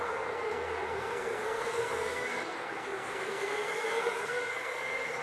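Go-karts running around an indoor track, their motors making a steady whine that wavers slightly up and down in pitch.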